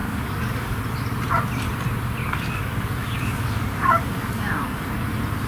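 Scattered short bird chirps, each falling in pitch, a few of them in quick pairs, over a steady low background noise.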